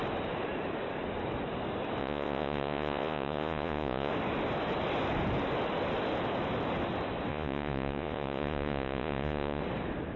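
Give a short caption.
Air rushing over the camera on a radio-controlled glider in flight, dying away as it slows.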